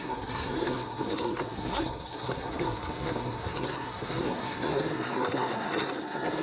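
Road bicycle drivetrain whirring steadily as the rider pedals slowly uphill, chain running over the gears, with scattered light clicks.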